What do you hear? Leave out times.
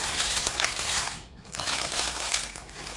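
Clear plastic bag crinkling as hands handle it and pull at it.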